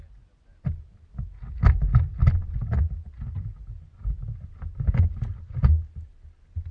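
Irregular knocks and slaps on a small fishing boat's hull, clustered in two busy spells, over a steady low rumble.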